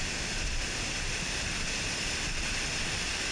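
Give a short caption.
Rushing water from a waterfall and a stream cascading over rocks.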